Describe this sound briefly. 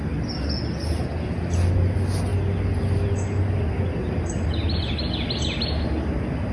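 Outdoor ambience.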